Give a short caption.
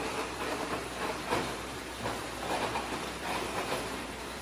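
Plastic pipe crusher running with a steady low hum while it chews PPR pipe fed into its chute.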